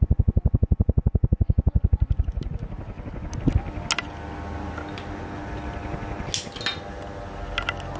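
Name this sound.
ceiling fan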